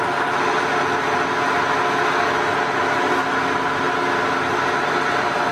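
Wells Index vertical milling machine running steadily in high range with its spindle gearing engaged, making a loud, even gear whine of several held tones. The motor is turned down to about a quarter speed on a VFD, and the head is being run to float it into alignment to cure a high-range engagement problem.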